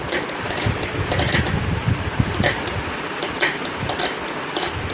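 Tailoring scissors cutting through cloth along a pinned paper pattern: a string of irregular crisp snips as the blades close, about one every second.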